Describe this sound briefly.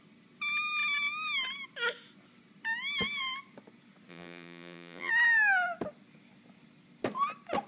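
A baby of about eight and a half months squealing and babbling in short high-pitched bursts with pauses between.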